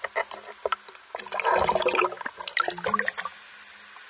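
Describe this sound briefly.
Water splashing and sloshing at the surface as a swimmer goes under.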